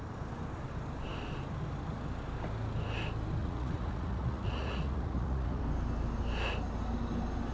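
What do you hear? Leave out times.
Street ambience: a steady low traffic rumble.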